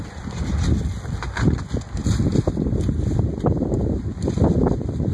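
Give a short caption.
Dry sticks, burnt bark and leaf litter crackling and rustling under hands, hooves and boots as the sheep is pulled free and scrambles away. Wind is rumbling on the microphone throughout.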